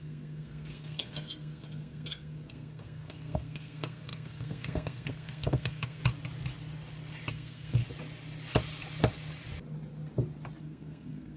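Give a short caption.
Raw ground turkey sizzling in a hot ceramic-coated frying pan while a utensil breaks it up and stirs it, with many quick clicks and scrapes against the pan.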